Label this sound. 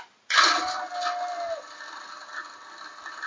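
kitten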